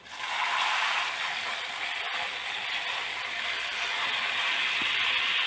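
Tamarind water poured into a pan of hot coconut oil with fried onions and spices, sizzling: a steady hiss that starts about half a second in.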